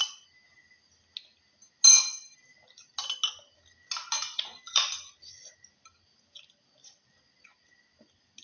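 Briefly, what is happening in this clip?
A metal spoon clinking against a glass jar of chili garlic as it is scooped out.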